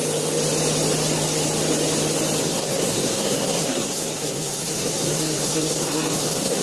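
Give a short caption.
Yanmar RHS40DL rice milling machine running steadily: a constant low hum over a dense hiss, with no change in speed.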